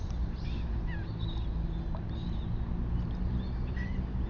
kiyosumi gardens, tokyo - the sound of a fish mouths, elongating out of the cloudy pond
Tokyo, Japan, 10 November 2013